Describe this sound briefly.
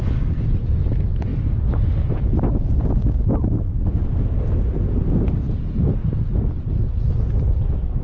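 Wind buffeting the microphone on an open chairlift.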